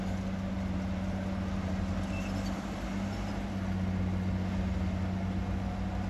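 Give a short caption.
Heavy earthmoving machine's diesel engine running steadily, a low drone that swells slightly now and then.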